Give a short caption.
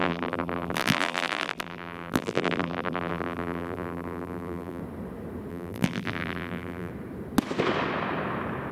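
Megabanger 'Ride It Out' 12-shot firework cake firing shot after shot.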